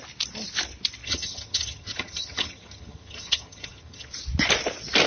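Footsteps on a paved sidewalk, a quick run of short scuffs and clicks about three a second, mixed with rustling as the handheld camera moves; a louder rustle with a low thump comes about four and a half seconds in.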